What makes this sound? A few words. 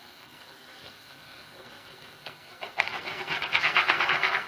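paper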